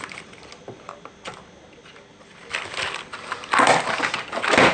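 A clear plastic bag crinkling and rustling as it is handled, in several short bursts that grow louder toward the end, after a few small plastic clicks.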